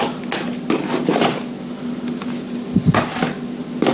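Hands handling cardboard packaging and a boxed router: scattered scrapes, taps and rustles of card and paper, the loudest a little after three seconds in.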